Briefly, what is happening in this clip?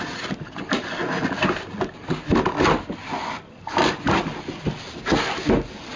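Corrugated cardboard shipping box being opened by hand: scraping, rubbing and a series of short knocks as the flaps are pried up and folded back.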